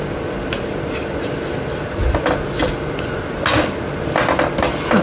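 Wooden spatula knocking and scraping against a nonstick frying pan while a ragi adai is moved and turned. A few light taps, one sharp clack about two-thirds of the way through, then a quick run of knocks near the end.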